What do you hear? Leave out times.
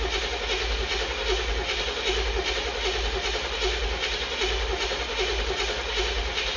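Starter motor cranking a truck engine in an even, steady rhythm without it firing, since the distributor is disconnected. The cranking is meant to build oil pressure after long standing and to pull fuel up to the fuel filter.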